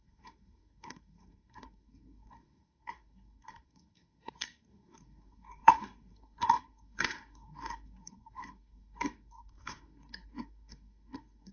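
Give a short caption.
Close-up chewing of edible chalk.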